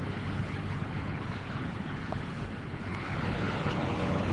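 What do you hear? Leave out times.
Diesel farm machinery running steadily at a distance: a Claas Jaguar 970 forage harvester and its attendant tractor chopping grass silage into a trailer.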